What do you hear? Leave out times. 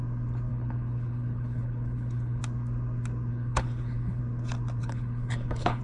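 A steady low hum in the room.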